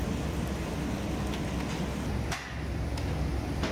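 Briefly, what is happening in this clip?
A steady low hum under a continuous hiss.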